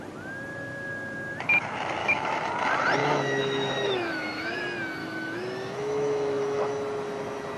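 Electric motor and propeller of an FMS Cessna 182 1500mm RC plane whining in flight. Its pitch rises and falls as it makes a low pass and climbs away, then settles to a steady tone. Two short high beeps come about one and a half seconds in.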